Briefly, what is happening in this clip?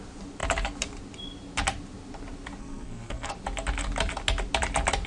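Typing on a computer keyboard: bursts of quick keystrokes with short pauses between them, over a steady low hum.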